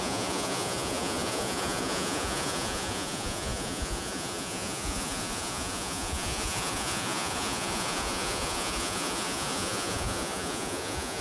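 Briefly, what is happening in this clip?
Ocean surf breaking on a beach: a rushing wash that swells and fades, with wind buffeting the microphone in low thumps.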